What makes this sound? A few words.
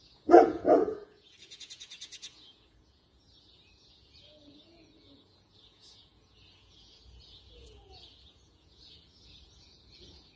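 dog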